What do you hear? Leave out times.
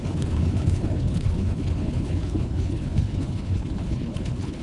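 Steady low rumble of a car's engine and tyres on a wet road, heard from inside the cabin while it creeps through traffic in the rain, with rain and the windscreen wiper on the glass.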